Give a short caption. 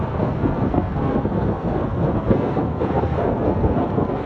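Steady wind rush buffeting the microphone of a camera on a motorcycle riding at road speed, with vehicle noise beneath it.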